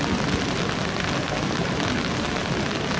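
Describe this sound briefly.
Steady rain falling, a constant hiss with many small drop hits through it.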